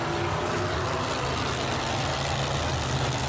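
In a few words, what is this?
race cars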